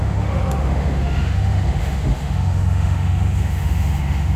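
A car engine idling with a steady low rumble.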